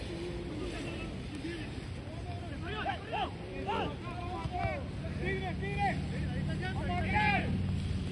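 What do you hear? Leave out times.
Wind buffeting the microphone at an outdoor soccer game.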